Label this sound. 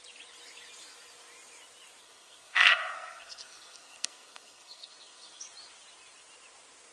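deer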